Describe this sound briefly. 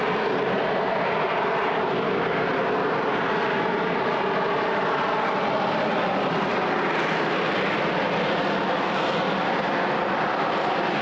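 Rolls-Royce Pegasus turbofan of a Harrier jump jet running loud and steady: a broad rushing jet noise with a few faint tones that waver slowly in pitch.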